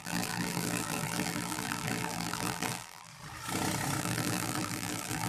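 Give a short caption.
Electric jigsaw cutting through MDF board, running steadily.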